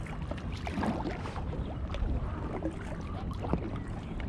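Kayak paddling: a paddle dipping and water splashing and dripping in many small irregular ticks around an inflatable kayak, over a steady low rumble.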